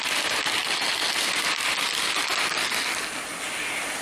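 Model train wagons rolling past close by on the layout's track, wheels clicking rapidly over the rail joints; the sound drops away about three seconds in as the train moves off.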